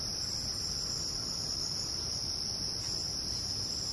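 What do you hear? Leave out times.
Crickets trilling in a steady, continuous high-pitched chorus, with fainter, irregular chirps from other insects above it.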